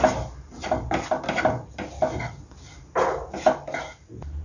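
Wooden spatula scraping and stirring grated coconut and spices around a non-stick frying pan in a quick series of strokes, the coconut being dry-roasted with fennel seeds, chili powder and coriander powder.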